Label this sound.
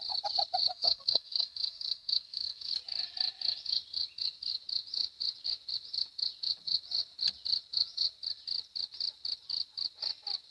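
insect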